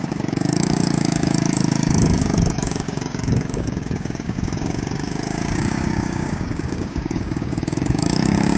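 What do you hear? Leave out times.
Motor scooter's small engine revving up and easing off again and again as it rides slow, tight figures. A low rumble with scattered knocks runs under it throughout.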